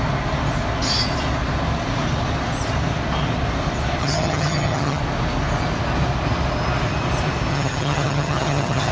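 Diesel freight locomotives pulling a train slowly past at a distance, heard as a steady low rumble.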